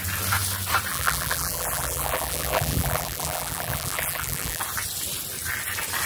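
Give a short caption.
High-pressure water spray hitting a wet artificial-grass rug in a steady hiss.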